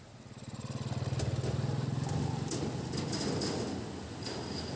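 A motorcycle engine running as the bike rides onto a suspension footbridge, getting louder about half a second in, with a string of sharp clattering knocks.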